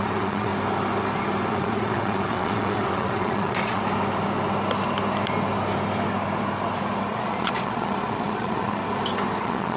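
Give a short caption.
Panasonic NE-1880 commercial microwave oven running with a steady hum.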